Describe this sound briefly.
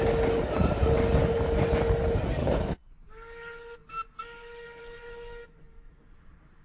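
Narrow-gauge steam train running loudly, its whistle sounding in two blasts over the running noise.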